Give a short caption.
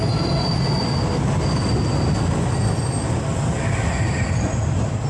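JR 381 series electric multiple unit running past on the track.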